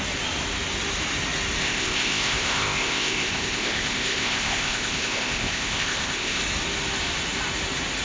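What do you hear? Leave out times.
Woodmaster WM-B2500 CNC curve-cutting saw running, its narrow blade cutting through a stack of glued pine boards: a steady hiss with a faint steady hum, and a few brief clicks.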